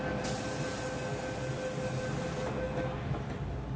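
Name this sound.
train door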